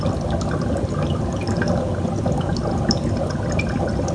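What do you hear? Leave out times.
Water in a glass bubbler bubbling and gurgling through its slotted percolator as vapor is drawn through it in one long, steady inhale, a constant stream of small pops.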